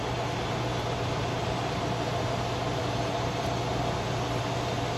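Mingda Magician X2 3D printer running a filament unload: a steady hum from its fans and the extruder motor as it draws the heated filament back out of the hotend.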